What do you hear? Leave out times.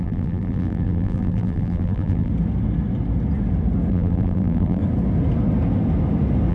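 Inside the cabin of an Airbus A320-232 on its landing rollout.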